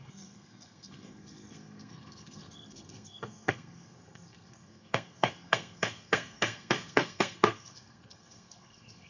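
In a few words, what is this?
hammer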